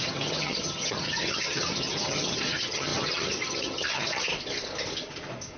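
Pot of tomato soup with cabbage, potatoes and onion simmering, the liquid bubbling with a steady stream of small pops and crackles that grow louder for a moment about four seconds in.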